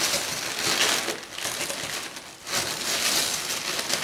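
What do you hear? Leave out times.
Hands rummaging through foam packing peanuts in a cardboard shipping box, with the box flaps being pushed about: irregular rustling that swells and fades in spells.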